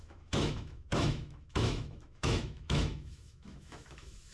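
Polycarbonate snap-joiner cap on twinwall roofing sheets being struck down to seat it fully: five sharp thuds about half a second apart in the first three seconds, then quieter.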